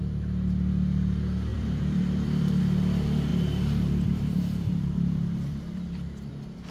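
Engine of a passing motor vehicle, a low steady drone that grows louder over several seconds and fades away about six seconds in.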